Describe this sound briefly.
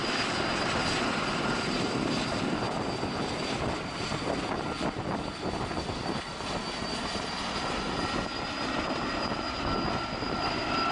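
Sikorsky S-64 Skycrane twin-turbine helicopter flying past: the chop of its rotor blades over a steady high turbine whine.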